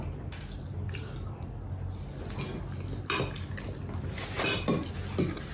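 Eating sounds: chewing a mouthful of pasta, with a few short sharp clicks of a fork against a ceramic plate, the loudest about three and four and a half seconds in.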